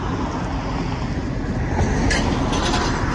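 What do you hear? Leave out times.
Cars driving across a railroad grade crossing.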